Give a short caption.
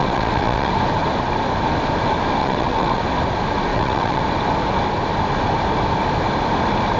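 Steady, loud rush of a fast river run churning over rocks.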